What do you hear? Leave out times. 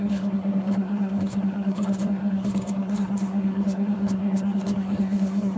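A steady low electrical-sounding hum with a quick, even pulse, over which come faint, short scratches of a bamboo calligraphy pen dragging paint across paper.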